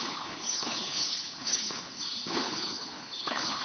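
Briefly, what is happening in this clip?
Tennis rally on a clay court.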